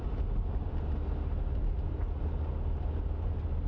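Car cabin noise while driving: a steady low rumble of the engine and tyres on the road, heard from inside the car.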